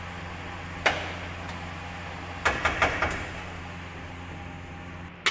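Metal spatula striking and scraping a steel wok while meat is stir-fried: one knock about a second in, a quick cluster of clanks around three seconds, and another clank near the end. A steady low hum underneath stops about five seconds in.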